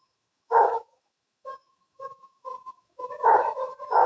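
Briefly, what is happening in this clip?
A dog barking off and on.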